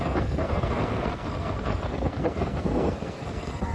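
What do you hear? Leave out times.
Strong wind buffeting the microphone in uneven gusts, over waves breaking and washing up a sandy beach.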